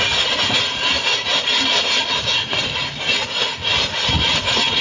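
Homemade fish-feed pellets roasting in a frying pan over an open wood fire: a steady crackling hiss from the fire and the hot pan.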